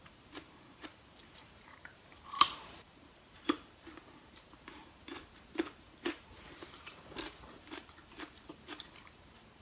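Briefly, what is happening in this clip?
Raw carrot sticks being bitten and chewed.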